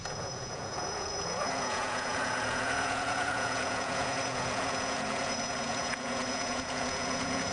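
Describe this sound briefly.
Electric motor of a 1/6-scale RC monster truck whining as its big tyres churn through pond water.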